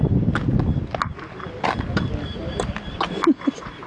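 Sharp hand claps, about eight or nine at uneven spacing, echoing off the long stone walls of Chichen Itza's Great Ball Court, which is known for its repeating echo.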